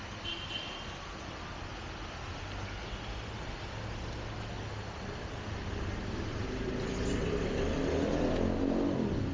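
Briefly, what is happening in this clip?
Street traffic: motor vehicles running along the road.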